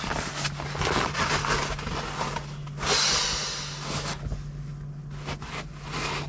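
Nylon rustling and crinkling as an inflatable camping pillow and its stuff sack are pulled apart and handled, with one longer rushing sound about three seconds in. A steady low hum runs underneath.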